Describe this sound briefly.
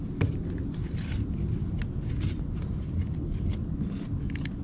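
Plastic trim removal tools prying and scraping under an adhesive-taped plastic housing, with scattered small clicks and scrapes over a steady low background rumble.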